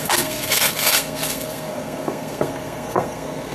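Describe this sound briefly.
A yellow cloth wiping a wooden cutting board.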